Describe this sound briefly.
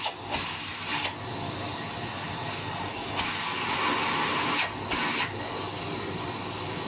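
Hammer drill with a masonry bit drilling into a plastered brick wall, a steady motor whine over the hammering.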